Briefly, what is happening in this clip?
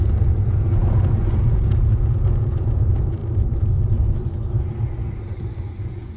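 Riding noise from a bicycle-mounted camera: a low rumble of wind on the microphone and tyres on the path, with scattered rattling clicks.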